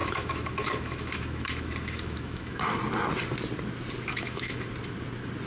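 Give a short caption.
Scattered light clicks and taps of small plastic parts, wiring and screws being handled inside an opened Mamibot robot vacuum, over a faint steady low hum.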